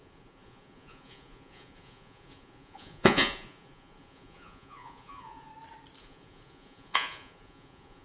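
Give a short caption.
A metal spoon working into slow-cooked lamb shoulder on a foil-lined platter, with a few sharp clanks against the tray.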